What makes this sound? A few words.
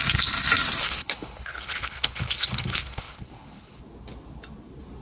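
plastic bag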